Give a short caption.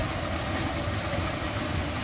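Wood-chip conveyor system ('Dachs') running steadily, with occasional sharp knocks, as wood chips tip from a forklift's bin into its hopper.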